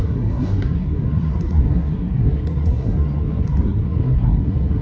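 Rotax 912iS flat-four engine running at a low idle on the dyno after a power sweep, a steady low rumble heard through the control-room glass, with a few light clicks.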